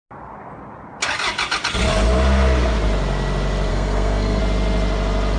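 Toyota MR2 SW20's 2.0-litre four-cylinder 3S-GE engine started through its stock exhaust: the starter cranks briefly about a second in, the engine catches, flares briefly and settles into a steady idle.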